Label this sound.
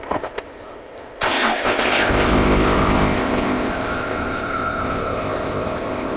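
car engine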